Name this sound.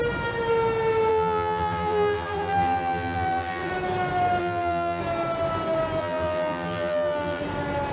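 siren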